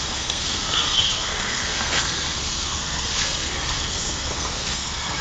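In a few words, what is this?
bird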